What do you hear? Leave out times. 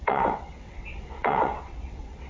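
Playback of an edited sound recording.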